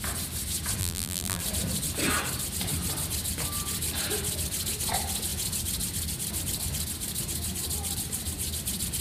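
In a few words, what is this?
hands rubbing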